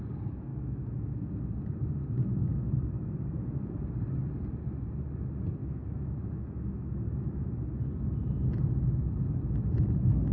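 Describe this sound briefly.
Car driving along a city road, heard from inside the cabin: a steady low rumble of engine and tyres.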